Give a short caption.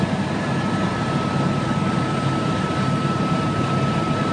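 Helicopter cabin noise in flight: the steady drone of the rotor and engine heard from inside the cabin, with a thin, steady high whine over it.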